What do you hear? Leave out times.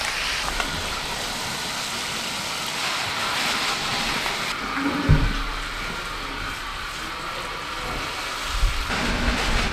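Water spraying from a hand-held hose nozzle onto potted trees and their mulch.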